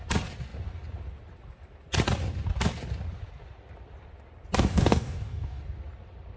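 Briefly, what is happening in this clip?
Daytime aerial fireworks shells bursting overhead.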